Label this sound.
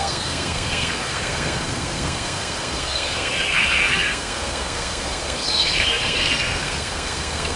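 black kite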